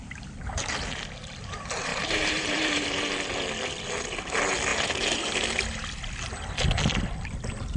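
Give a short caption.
ProBoat SonicWake 36-inch brushless electric RC boat running on the water.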